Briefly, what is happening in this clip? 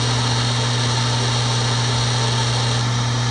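Seagate Barracuda 7200.10 (ST3250310AS) hard drive spinning at 7200 RPM: a steady low hum.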